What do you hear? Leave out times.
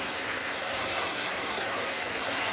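Freight train cars rolling past, a steady rumble and rattle of steel wheels on the rails with some wheel squeal and clacking over the rail joints.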